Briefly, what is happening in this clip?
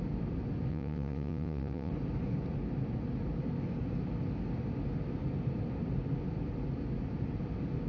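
Steady cabin drone of an Airbus A320-214 on approach, heard from a seat over the wing: its CFM56-5B engines and airflow make a constant low rumble with one held hum running through it.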